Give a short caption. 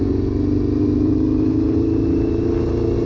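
Yamaha FZR600 sport bike's inline-four engine running while ridden, its note climbing in several long rises as it accelerates and dropping back between them.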